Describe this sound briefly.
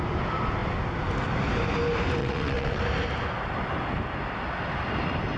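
Jet airliners' engines as planes land and roll down the runway: a continuous rumble that swells as each aircraft passes.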